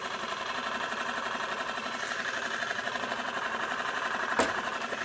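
Small outboard motor of a sailing yacht running steadily under way, with an even rapid pulse. One sharp click near the end.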